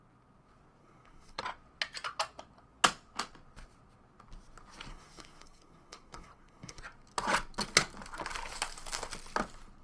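Trading-card box and foil pack wrappers being handled: scattered crinkles and clicks, one sharp click about three seconds in, then a longer stretch of crinkling and tearing about seven and a half seconds in.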